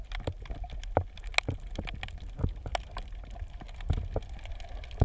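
Underwater ambience picked up by a submerged camera: irregular sharp clicks and crackles, several a second, over a low rumble of moving water.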